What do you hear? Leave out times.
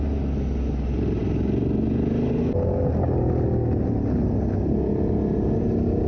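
Motorcycle engine heard from the rider's seat while riding. The revs climb and fall back again and again as the bike accelerates through the gears and slows for the bends.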